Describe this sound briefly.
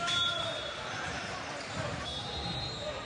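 Volleyball being played in a large, echoing gym: players and spectators calling out and chattering, with thuds of the ball being hit during the rallies.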